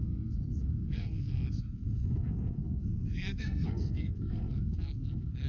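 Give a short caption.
Steady, loud wind rumble on a GoPro's microphone during a downhill ski run, with skis scraping over the snow.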